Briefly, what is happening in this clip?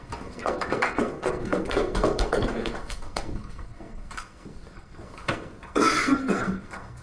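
Indistinct voices and shuffling movement in a small room.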